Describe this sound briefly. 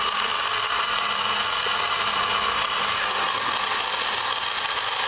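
Smithsonian Motor-Works battery-powered plastic four-cylinder model engine running: its small electric motor turns the plastic crankshaft, pistons, valve train and belt-driven fan with a steady mechanical whir.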